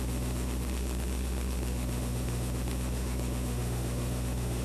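454 big-block V8 idling steadily on a rebuilt Holley 600 CFM four-barrel carburetor, air cleaner off, during its test run.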